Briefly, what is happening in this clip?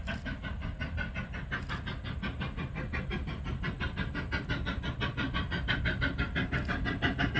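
Steam train running on the rails.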